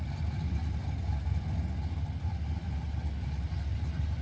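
Drag-race Fox-body Mustang's engine idling loudly with a choppy, uneven low rumble as the car creeps forward towards the line.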